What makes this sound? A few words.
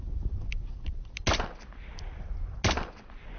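rifle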